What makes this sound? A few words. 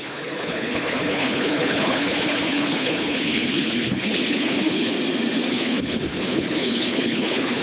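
freight train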